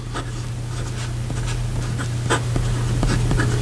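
PenBBS 308 fountain pen with a fine steel nib writing on lined paper: light, irregular scratches of short pen strokes, over a steady low hum.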